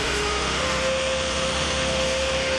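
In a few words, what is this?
generator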